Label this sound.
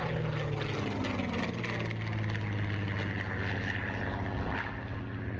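propeller aircraft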